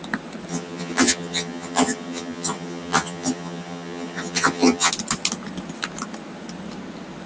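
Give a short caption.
Typing on a computer keyboard in irregular bursts.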